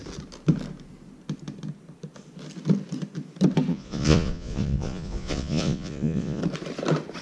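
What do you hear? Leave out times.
A cardboard product box and its clear plastic packaging being handled and opened by hand: irregular rustling, scraping and small knocks and clicks.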